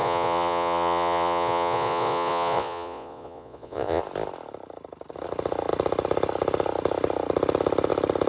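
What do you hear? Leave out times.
Vintage 68cc Lombard two-stroke chainsaw running hard while cutting through a log.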